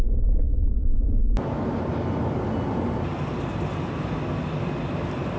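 Deep rumble from a target boat's explosion, cutting off abruptly about one and a half seconds in. Then a steady rushing hiss of wind and sea.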